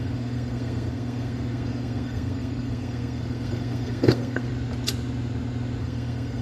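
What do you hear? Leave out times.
Steady low hum in a workshop, with light handling sounds as wiring is pushed into a plastic headlight housing.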